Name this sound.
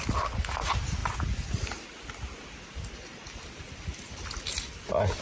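fish splashing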